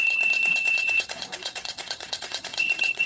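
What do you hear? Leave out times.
A whistle blown in long, steady high blasts to call racing pigeons down to the loft.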